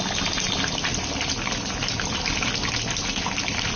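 Chicken and potato curry simmering in an aluminium kadai: the sauce bubbling with many small pops over a steady hiss.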